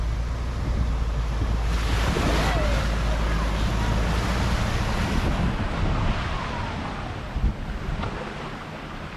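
A Vauxhall Insignia estate driving through a flooded ford, its wheels throwing up water in a steady rushing splash that is loudest as it passes, about one and a half to five and a half seconds in, then eases off. Wind buffets the microphone, and there is a short knock near the end.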